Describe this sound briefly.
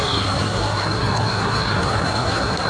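Outdoor ambience: a steady low rumble under a steady high-pitched tone.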